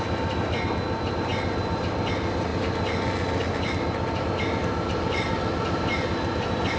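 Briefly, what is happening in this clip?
Amtrak P40-8 locomotive heard from the cab, running steadily with a regular clickety-clack of wheels over rail joints.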